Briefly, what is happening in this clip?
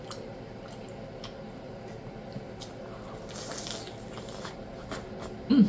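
Close-up eating sounds of a birria taco being chewed.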